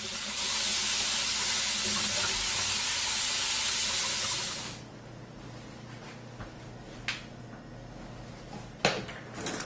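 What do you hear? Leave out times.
Kitchen tap water running into a stainless steel sink, pouring onto bean sprouts in a metal mesh strainer as they are rinsed.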